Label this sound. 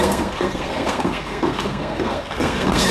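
heavy bag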